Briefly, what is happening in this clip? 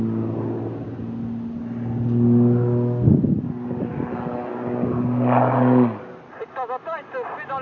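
Extra 300L aerobatic plane's six-cylinder Lycoming piston engine and propeller droning steadily overhead, pitch shifting slightly.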